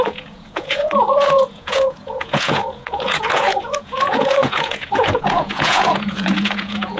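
Hens clucking while they peck at pizza in a cardboard box, with many sharp taps and clicks of beaks striking the crust and cardboard.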